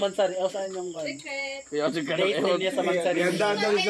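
People talking, over a steady high-pitched drone of crickets.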